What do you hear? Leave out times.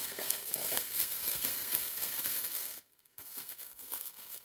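Thin plastic bag rustling and crinkling as a hand rummages inside it, with many short sharp crackles.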